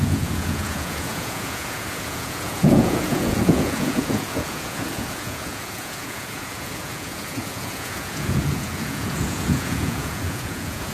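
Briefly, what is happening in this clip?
Rain falling steadily in a thunderstorm, with rolls of thunder rumbling several times.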